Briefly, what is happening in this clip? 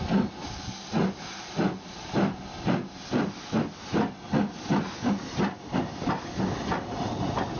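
Southern U class 2-6-0 steam locomotive No. 31806 standing with a steady hiss of steam.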